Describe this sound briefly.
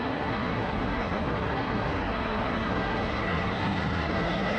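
Airbus A320-200 jet engines at takeoff power during the takeoff roll. A high fan whine rides over a rising roar.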